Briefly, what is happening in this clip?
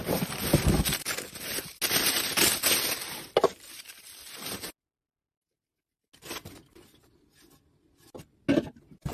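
A run of short handling sounds cut together: cardboard boxes knocking and sliding, plastic packaging crinkling and rubbing, and scraping, with many sharp knocks throughout.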